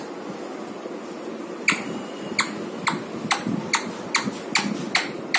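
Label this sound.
parakeet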